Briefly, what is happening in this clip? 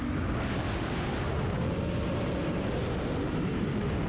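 FPV quadcopter's brushless motors (Eachine 2507 1800kv) and propellers whining from the onboard camera. The pitch glides up and down with throttle as the quad dives and skims low over the grass.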